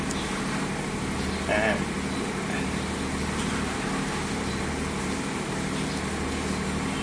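Steady low machine hum of room equipment, unchanging throughout, with a brief voice sound about one and a half seconds in.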